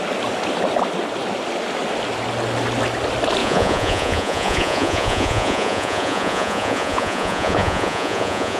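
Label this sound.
river water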